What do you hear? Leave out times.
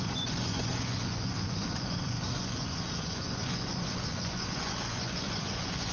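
Forest insect chorus: a steady, unbroken high-pitched drone over a low rumble, with a few faint clicks.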